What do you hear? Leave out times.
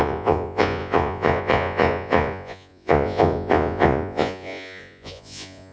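Cleaver chopping raw pork into mince on a wooden cutting board.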